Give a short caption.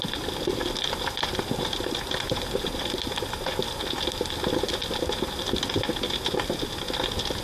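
Underwater reef ambience.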